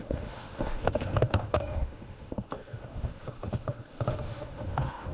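Irregular knocks and clunks of an angler moving about in a fishing kayak, over a low rumble of handling noise.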